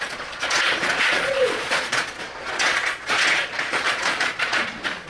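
Stiga table hockey game in fast play: the control rods rattle and clack as they are slid and spun, and the plastic players knock against the puck and the board, a dense run of sharp clicks and clatter.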